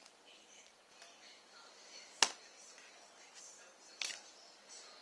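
Slime being handled by hand: soft sticky crackles, with a sharp pop about halfway through and a second, weaker pop about a second and a half later.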